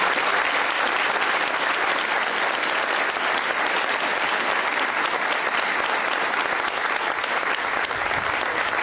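Audience applauding steadily, thinning to a few scattered claps near the end.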